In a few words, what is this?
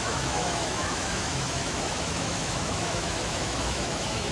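ambient noise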